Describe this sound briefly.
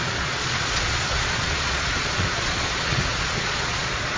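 Sliced mushrooms and onions frying in hot oil in a frying pan, a steady sizzle with a few faint soft knocks.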